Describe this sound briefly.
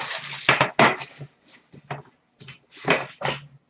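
A metal hockey card tin being handled and opened, and the cardboard box inside pulled out: a run of irregular rustles and scrapes with a sharp click.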